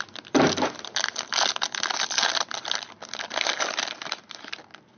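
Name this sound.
plastic wrap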